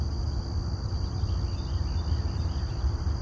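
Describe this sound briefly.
Steady high-pitched insect chorus, a continuous trill, with a few faint short chirps scattered through it and a low rumble underneath.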